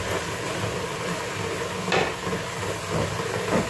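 Mushroom, onion and flour sauce sizzling in a pan while it is stirred with a wooden spoon, the mushroom soaking water cooking off the browned fond. One sharp knock of the spoon against the pan about two seconds in.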